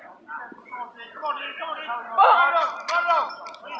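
Men's voices calling and shouting across the field, with louder drawn-out shouts in the second half and a sharp click among them.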